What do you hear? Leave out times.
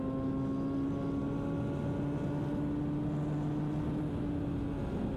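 Yamaha R6 sport bike's inline-four engine at speed on a race track.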